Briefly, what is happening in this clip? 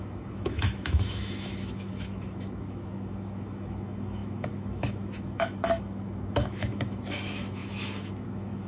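Smartphones being handled and turned around in wooden stands: scattered light clicks and short sliding rubs, over a low steady hum.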